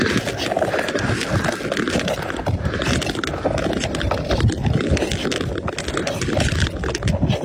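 Ice skate blades scraping and clicking across clear black ice on a frozen lake, stroke after stroke, with the ice crackling and ticking under them.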